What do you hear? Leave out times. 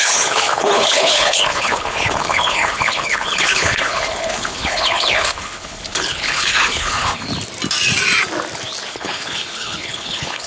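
A spatula stirring a bubbling curry broth of potato and papaya in an iron kadai, scraping and knocking against the pan amid bubbling and sizzling.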